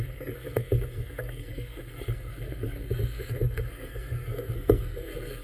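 Choppy river water lapping and slapping against a moored vessel's hull, over an uneven low rumble, with a few sharp knocks; the loudest knock comes about five seconds in.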